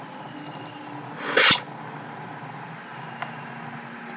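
A single short, loud burst of noise about one and a half seconds in, with faint mouse clicks around it.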